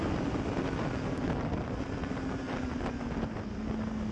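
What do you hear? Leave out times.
Sport motorcycle engine running at high revs at speed, its pitch slowly rising and falling as the rider eases off and accelerates, over a steady rush of wind and road noise.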